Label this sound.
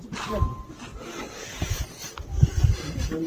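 voices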